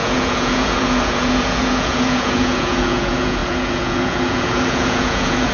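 Steady mechanical hum with a few held low tones, one of them pulsing faintly, over an even background rush.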